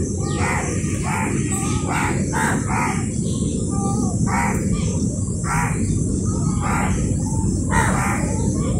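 Birds calling in a run of short, harsh, repeated calls, about one or two a second, over a steady high hiss.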